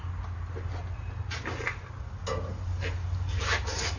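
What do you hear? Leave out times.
Beer can chickens on wire stands being set down on a smoker's metal grate: a string of irregular light knocks and clatter of metal on metal.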